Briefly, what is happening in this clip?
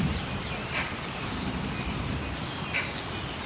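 Outdoor ambience of several birds calling: short chirps, wavering whistles and a quick rising series of notes, scattered through, over a steady thin high-pitched tone.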